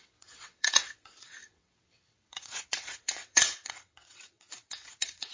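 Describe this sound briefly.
Short scratchy scrapes and clicks of kitchen dishes being handled as baking powder is tipped from a small glass bowl into a plastic mixing bowl.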